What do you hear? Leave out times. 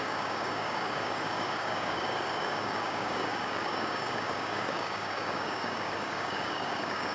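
1982 Yamaha XJ650 motorcycle under way, its air-cooled inline-four engine running steadily under a heavy wash of wind and road noise.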